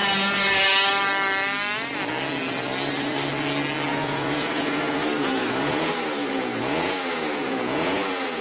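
Modified 116cc two-stroke Yamaha F1ZR drag bike engine at full throttle as the bike launches and accelerates away. The pitch climbs steeply, drops sharply at a gear change about two seconds in, then rises and falls again at further shifts later on.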